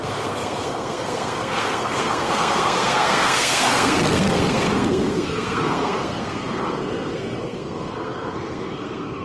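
Northrop Grumman X-47B's single turbofan jet engine at full power as it takes off from an aircraft carrier. The roar builds to its loudest about three and a half seconds in, then wavers and slowly fades as the aircraft climbs away.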